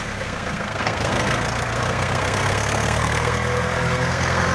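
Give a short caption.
Tractor's diesel engine running steadily, heard from on board the moving tractor.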